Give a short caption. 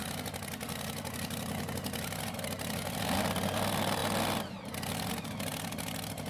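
A modified two-wheel-drive pulling truck's engine running steadily at low throttle after its pull.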